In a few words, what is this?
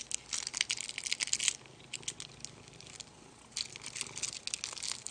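cat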